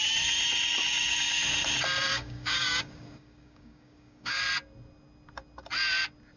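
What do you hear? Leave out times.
Aiwa HD-S200 portable DAT recorder's tape transport being run through rewind, fast-forward and stop: a few faint button clicks and short, loud bursts of noise.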